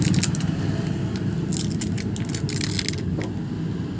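Short bursts of crinkling and clicking as plastic film and small phone parts are handled, over a steady low rumble of road traffic.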